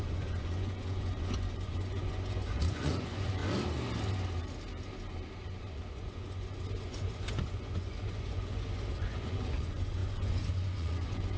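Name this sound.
car engine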